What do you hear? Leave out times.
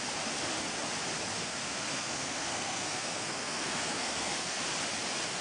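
Waterfall.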